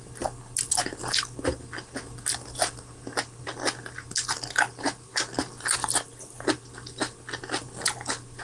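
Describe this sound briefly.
Close-miked crunchy chewing and biting of a cabbage-leaf wrap with perilla leaf and boiled potato: many irregular crisp crunches.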